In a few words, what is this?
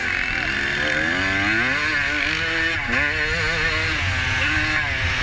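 motorcycle engine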